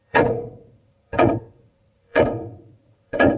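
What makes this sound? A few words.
clock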